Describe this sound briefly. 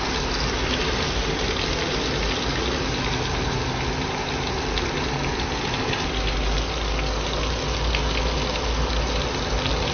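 Pieces of fish sizzling steadily in hot oil in a pan, with a few small crackles and pops.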